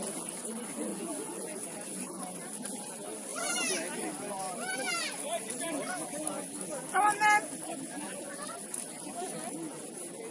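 Distant voices of players and spectators calling out across a rugby pitch, with a few high-pitched shouts and two short, loud calls near the end.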